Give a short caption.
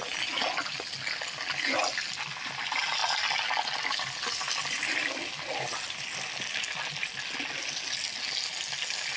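Half-boiled chicken leg pieces frying in hot oil in a clay pan.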